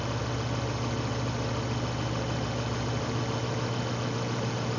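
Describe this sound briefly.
2005 Volvo V50's 2.4-litre non-turbo inline five-cylinder engine catches and runs at a fast idle.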